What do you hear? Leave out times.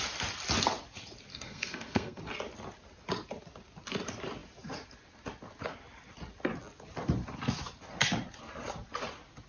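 Cardboard gift box and packaging being handled and opened.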